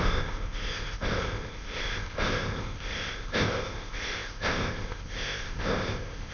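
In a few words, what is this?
breathing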